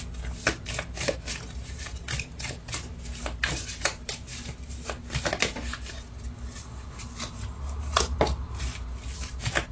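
A stack of small round tea leaf cards being shuffled by hand: a quiet, irregular run of soft flicks and clicks as the cards slide over one another.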